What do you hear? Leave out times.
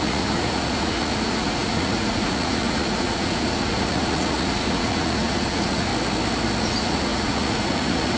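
Steady mechanical drone with a constant high whine, unchanging throughout.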